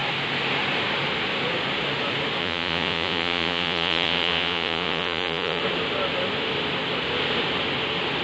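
Industrial machinery running steadily: an even, loud hiss with a low hum underneath, with no starts or stops.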